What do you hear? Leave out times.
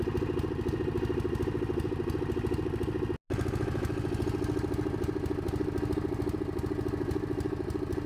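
Riding lawn mower engine, converted to run on propane, running steadily at idle.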